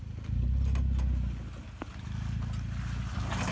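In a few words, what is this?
pickup truck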